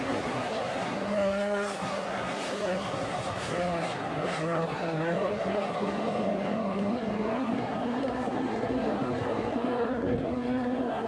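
Super 1600 rallycross cars' engines running hard around the circuit, their pitch rising and falling as the drivers rev, lift and change gear.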